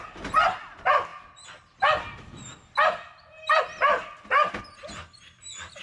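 Dog barking in a quick series, about two barks a second, breaking off near the end.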